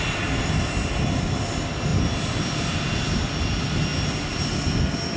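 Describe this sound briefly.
Twin jet engines of a Gulfstream business jet running at low taxi power: a steady whine with several high held tones over a rushing noise.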